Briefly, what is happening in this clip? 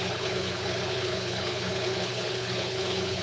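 Immersion blender running steadily with its blade in liquid in a stainless steel container, emulsifying a vinaigrette as olive oil is slowly poured in.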